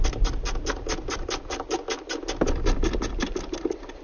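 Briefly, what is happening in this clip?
Socket ratchet clicking rapidly as 10 mm bolts are spun out.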